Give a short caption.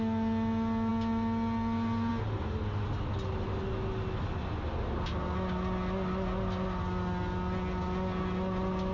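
Mazda RX-8's four-port Renesis rotary engine, breathing through a custom long-tube exhaust with a Borla muffler, pulling hard with its pitch climbing slowly.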